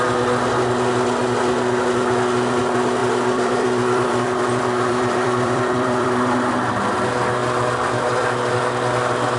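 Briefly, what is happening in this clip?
Electric noodle machine running steadily, its motor and steel rollers pressing crumbly noodle dough into a sheet, with a steady hum.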